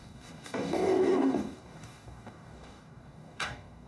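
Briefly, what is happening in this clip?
Motorcycle chain guard being handled and offered up to the bike.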